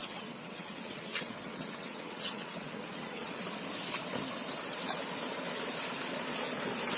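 Steady high-pitched chorus of night insects over an even rushing hiss, with a few light rustles and steps through grass.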